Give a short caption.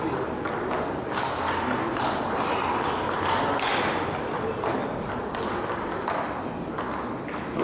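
Table tennis rally: the celluloid ball clicking off bats and table in quick succession over the murmur of a crowd in a hall.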